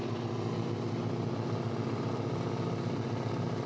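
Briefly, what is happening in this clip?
Purse seiner's diesel engine running steadily under way, a constant low drone with an even tone.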